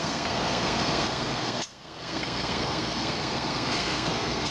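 Steady noise of commercial kitchen ventilation fans running, dropping away for a moment about one and a half seconds in.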